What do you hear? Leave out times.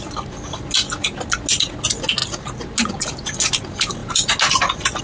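A person chewing a mouthful of pizza: soft, irregular wet clicks and smacks of the mouth.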